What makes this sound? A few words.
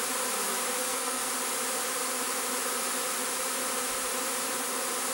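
honeybee swarm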